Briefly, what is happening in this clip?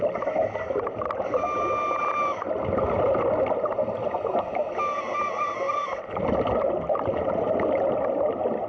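Scuba regulator breathing heard underwater: a steady bubbling and gurgling of exhaust bubbles.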